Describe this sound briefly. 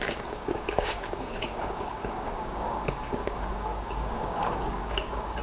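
A person biting and chewing soy-garlic fried chicken, with sharp crunches of the fried coating scattered over steady chewing.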